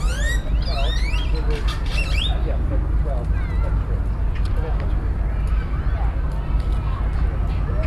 Austin, Texas State Capitol, Park
USA, Austin, Texas, Capitol, Birds, Children, binaural
Austin, TX, USA, 11 November, ~16:00